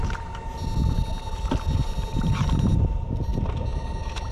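Steady high-pitched whine of a 22-FET electric fish-shocking machine running, over low rumbling wind on the microphone and scattered knocks and splashes in shallow water.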